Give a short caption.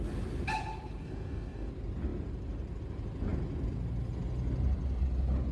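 Narrow-gauge steam locomotive 99 331 setting off with its train.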